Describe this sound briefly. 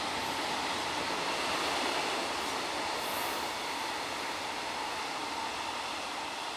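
A high-speed container freight train passes through without stopping.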